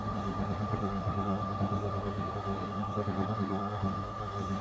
Köln, Richmondstr. / Breitestr. - rotating signpost
signpost with rotating advertising and clock on top. interesting sounds coming out of a little hole in the post. quiet street at midnight, sundday night.
Cologne, Germany, 30 January 2011